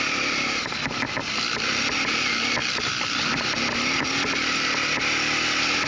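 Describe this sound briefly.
Quad (ATV) engine running under way on a dirt trail, its pitch rising and falling again and again with the throttle.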